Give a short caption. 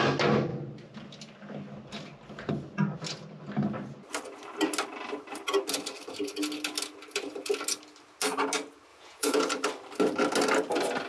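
Irregular metallic clicks and knocks from a nut driver and hardware working against the sheet-steel coin dispenser of a Rowe money changer as its top is unscrewed.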